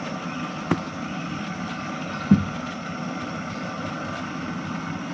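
Single-burner propane camp stove on a green cylinder hissing steadily as it heats a pot of water for coffee, with a light click about a second in and a louder knock at about two and a half seconds.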